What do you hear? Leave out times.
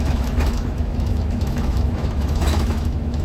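Scania Omnicity double-decker bus with a five-cylinder Scania DC09 9-litre diesel and ZF Ecomat automatic gearbox, heard from inside the passenger saloon while under way: a steady low engine drone with a few sharp interior rattles and knocks.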